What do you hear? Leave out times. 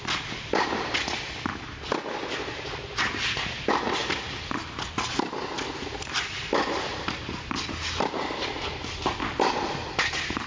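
Tennis balls struck by a racket in a rally-style drill.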